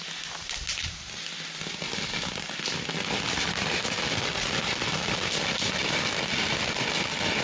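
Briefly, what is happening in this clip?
Snowstorm fountain firework burning.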